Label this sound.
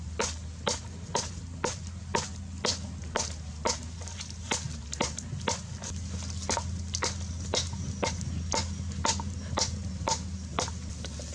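chopping block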